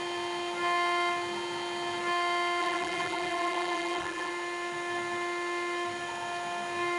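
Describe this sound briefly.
1.5 kW CNC router spindle running at speed with a steady high-pitched whine while its bit engraves an acrylic cylinder.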